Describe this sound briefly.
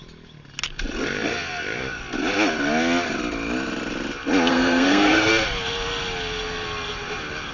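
Dirt bike engine running under the rider, revving up and dropping back again and again as it accelerates and shifts.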